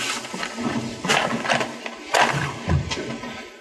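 A wooden match struck on the side of a matchbox: two short, sharp scrapes about a second apart, the second the louder.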